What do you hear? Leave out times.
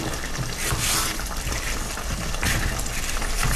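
A pan of mince, tomatoes and beans sizzling on a gas hob while a spoon stirs it, scraping and clicking against the pot.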